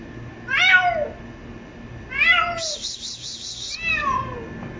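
A stranded kitten meowing repeatedly from a rooftop, four plaintive calls a second or so apart, from a cat that cannot get down. About two-thirds of the way through there is a short, high, rapidly pulsing rattle.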